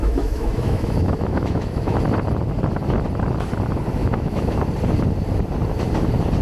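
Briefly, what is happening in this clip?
Passenger train running along the track, a steady rumble and rattle of the carriage and wheels.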